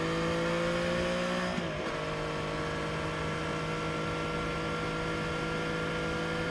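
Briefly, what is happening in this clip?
Triumph Street Triple RS inline three-cylinder engine through its stock exhaust, heard onboard while riding. The revs rise and fall.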